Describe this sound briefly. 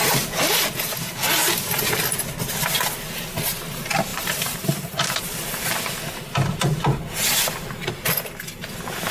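Scattered small clicks, taps and scrapes with rustling of a nylon jacket as gear is handled on a pegboard and quilted window covers are fitted inside a small van.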